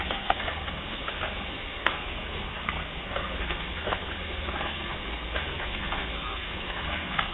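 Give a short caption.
Tap water running into a full plastic cup in a stainless steel sink and spilling over: a steady, faint splashing with scattered small drips and pops.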